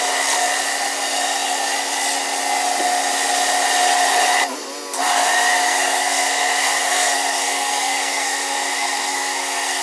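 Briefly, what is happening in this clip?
Pressure washer running steadily, its high-pressure spray hissing on concrete, with a steady held whine over the hiss.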